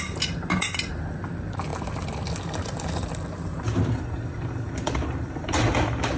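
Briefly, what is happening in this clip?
Calamari frying in a pan, sizzling and bubbling steadily.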